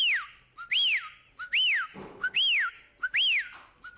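A loud whistled note repeated about every 0.8 seconds, six times. Each is a short low chirp followed by a quick rise and fall in pitch.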